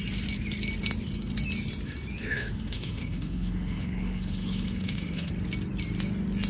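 Spinning reel cranked steadily, its gears whirring with a fine rapid clicking, as a hooked carp is reeled in. A few sharper ticks and jingles sound over it.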